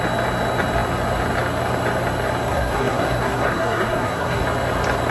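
Vevor MX400 mini lathe running at a steady speed, its spindle and chuck spinning with a constant motor hum.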